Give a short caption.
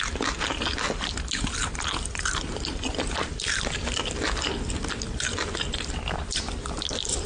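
Close-miked eating: biting and chewing barbecued chicken, with frequent sharp crunches and wet mouth clicks.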